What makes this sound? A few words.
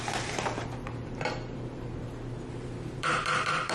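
fork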